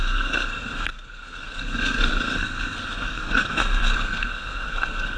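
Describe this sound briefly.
Enduro dirt bike engine running steadily as it rides a rocky forest trail.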